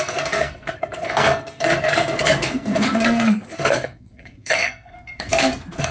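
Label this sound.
ice cubes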